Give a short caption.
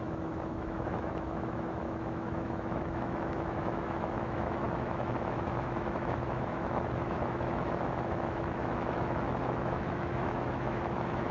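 Bass boat's outboard motor running under way.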